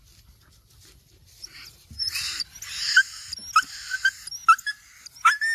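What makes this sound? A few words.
dog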